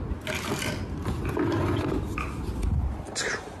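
Handling noise: a few short rustles and a low thud, with pauses between them.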